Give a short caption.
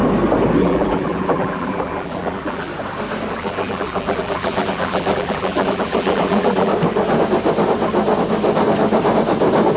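Ex-North London Railway 0-6-0 tank steam locomotive working hard up a 1-in-14 incline with a couple of wagons, its exhaust beating rapidly.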